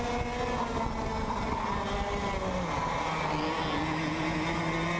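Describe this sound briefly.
Onboard sound of a two-stroke kart engine at racing speed.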